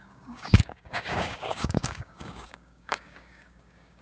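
Handling noise on the phone: a sharp thump under a second in, then about a second and a half of rustling and knocking, and a single click about three seconds in.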